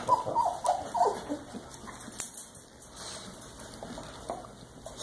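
Nearly three-week-old puppies whimpering: a quick run of short, high squeaks, each dropping in pitch, during the first second and a half, then only a few fainter squeaks.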